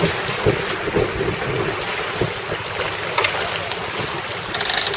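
Wind and water rushing past a Melges 24 racing keelboat under sail, with wind buffeting the microphone and a few low thumps in the first second or so. A single click past the middle and a quick run of rapid clicking near the end come from deck gear.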